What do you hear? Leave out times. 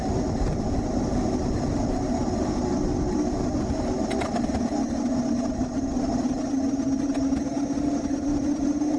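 Wind rushing over a bike-mounted action camera's microphone while cycling, a loud steady rumble with a low hum that wavers slowly up and down in pitch.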